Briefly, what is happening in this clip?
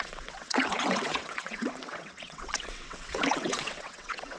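Kayak paddle strokes in calm sea water.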